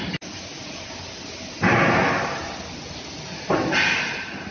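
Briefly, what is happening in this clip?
Workshop noise echoing in a large factory hall.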